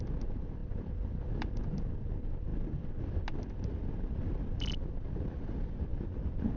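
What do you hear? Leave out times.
Steady riding noise from a Honda PCX scooter cruising on a wet road: wind and road noise with the engine running beneath.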